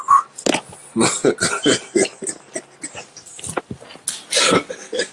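A man laughing hard in short, irregular, breathy bursts.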